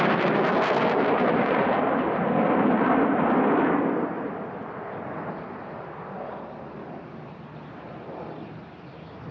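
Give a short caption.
Twin turbofan engines of an F/A-18C Hornet jet fighter in a display pass.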